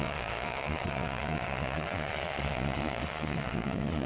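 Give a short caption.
Airliner engines running with a steady noise from an aircraft near the airfield, while wind gusts buffet the microphone.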